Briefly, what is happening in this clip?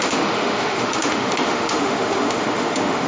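Irregular small clicks and ticks of a screwdriver working a screw in the metal chassis of a slot-loading iMac.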